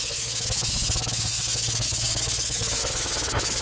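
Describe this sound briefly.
Compressed-air spray gun fitted with a bed-liner can, hissing steadily as it sprays textured bed-liner coating, over a steady low hum.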